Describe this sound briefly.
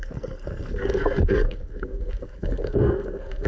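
Muffled underwater sound through a camera's waterproof housing: water sloshing and gurgling with irregular dull knocks, over a steady low hum.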